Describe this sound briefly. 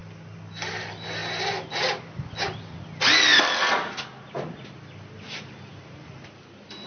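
Cordless drill driving screws into wooden trim boards in several short runs.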